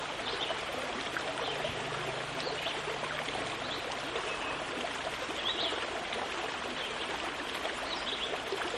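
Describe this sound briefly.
Steady, even rushing noise with faint scattered flecks, like running water, throughout.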